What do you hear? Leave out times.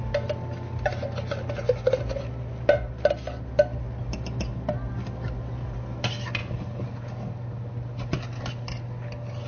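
A long-handled metal spoon stirring chicken and coconut milk in a stainless steel pot, with irregular clinks, knocks and scrapes of metal on metal. A steady low hum runs underneath.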